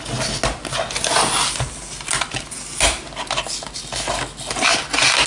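Paper seal strip being torn off a cardboard trading-card booster box: a few sharp snaps and crackles of card and paper, with a busier burst of tearing and rustling near the end.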